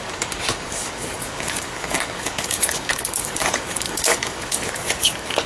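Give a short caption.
Pokémon trading cards being handled one by one with sparse light clicks.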